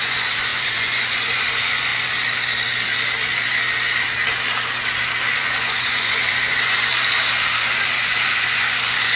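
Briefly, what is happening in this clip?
Battery-powered toy trains running on their track: a steady whir of small electric motors and gears that does not change.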